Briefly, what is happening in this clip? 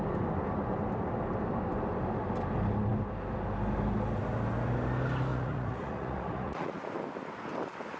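Twin-turbo 427 V8 of a Lingenfelter C6 Corvette, driving and accelerating past, its engine note rising in pitch as it revs. It is heard in several short clips that change abruptly.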